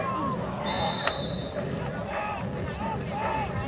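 Spectators chattering in the stands of a football game, with a short, high, steady referee's whistle blast about a second in.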